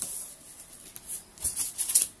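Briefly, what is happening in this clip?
Cardboard shipping box of a washing machine being opened and handled by hand: irregular scraping, rustling and tearing of cardboard and packing, with sharp knocks and taps scattered throughout.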